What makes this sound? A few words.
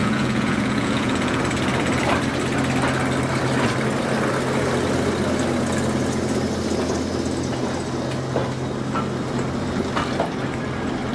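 diesel locomotive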